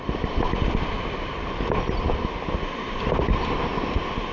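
Outdoor shoreline ambience: wind on the microphone with a steady low rush, broken by scattered light clicks and taps, a few of them sharper about two seconds in and twice more near three and a half seconds.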